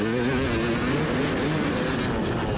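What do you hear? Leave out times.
Yamaha YZ250 two-stroke motocross bike engine being ridden hard, its pitch rising and falling over and over as the throttle is opened and closed through the track's turns and jumps.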